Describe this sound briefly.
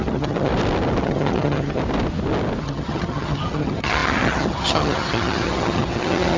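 Wind rumbling steadily and loudly on the microphone.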